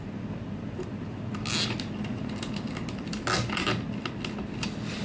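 Scratchy rustling and a handful of sharp clicks and scrapes, loudest about three and a half seconds in, as the braided textile sleeve and wires of a 3D printer's extruder cable bundle are handled.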